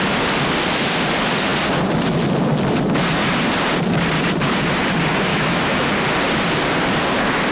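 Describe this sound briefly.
Steady rushing wind noise on a body-worn action camera's microphone during a downhill run on snow, mixed with the hiss of sliding over packed snow.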